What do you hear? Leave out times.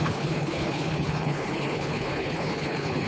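Engines of double-decker buses idling, a steady low engine hum over a constant noise.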